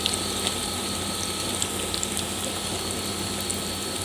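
Stir-fried chicken in red curry sauce quietly simmering in a hot wok: a faint steady hiss with a few scattered soft ticks.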